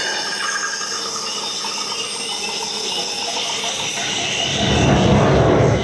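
Cinematic demo soundtrack played loud through a Sony HT-Z9F Dolby Atmos soundbar: a dense rushing whoosh with high, bright tones over it. A deeper rumble swells up about four seconds in and fades near the end.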